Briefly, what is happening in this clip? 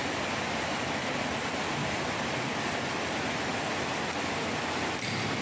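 Heavy rain falling, a steady loud hiss with no break.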